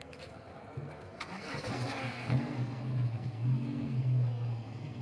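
A vehicle engine starts about one and a half seconds in and settles into a steady idle.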